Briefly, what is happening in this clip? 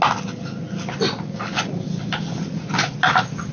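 Sharp, irregular knocks and scrapes of a metal tool working inside a cut-open coconut, gouging out the thick coir husk.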